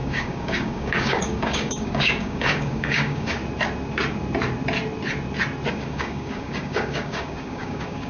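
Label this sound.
spatula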